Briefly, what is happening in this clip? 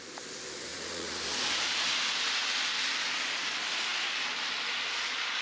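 A motor vehicle passing.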